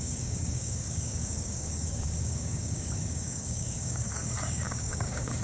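A steady high insect drone with a low outdoor rumble beneath. About four seconds in, a sprinter's quick footfalls on the rubber track start up and come faster as he accelerates out of his crouched start.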